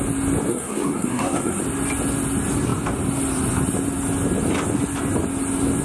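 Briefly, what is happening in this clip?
Heavy diesel machinery running: a Cat 320D excavator working.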